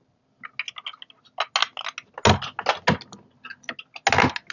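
PJ Masks plastic toy figures and a toy car being handled: a scatter of small clicks and knocks, with heavier knocks about two and a half seconds in and again near the end.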